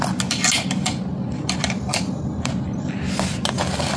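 A handful of light, sharp clicks and taps as a pen-style soldering iron is handled and set into its ring holder in a plastic case. The loudest click comes a little under a second in.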